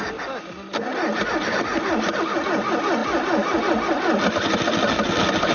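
Frozen car engine on a cold start at about −30 °C, cranked with the accelerator floored and struggling to catch. It starts about a second in and keeps going with an uneven, repeating beat, growing a little louder.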